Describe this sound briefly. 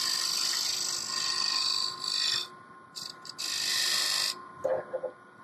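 Hand-held gouge cutting a spinning wood blank on a lathe, shaping a tenon. There are several spells of hissing cutting.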